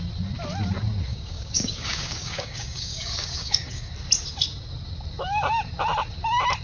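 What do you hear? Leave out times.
Infant long-tailed macaque crying.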